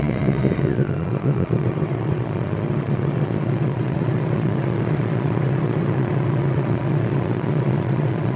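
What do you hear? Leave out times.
2017 Triumph Street Triple 765 RS's inline-three engine through a Scorpion Serket Taper carbon exhaust.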